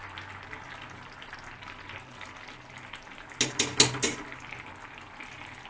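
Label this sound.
simmering pot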